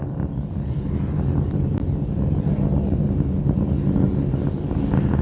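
Steady low rumble of SpaceX Starship SN15's Raptor rocket engines in powered ascent, with two of the three engines still burning after the third has shut down.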